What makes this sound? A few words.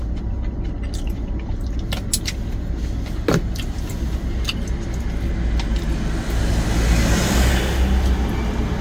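vehicle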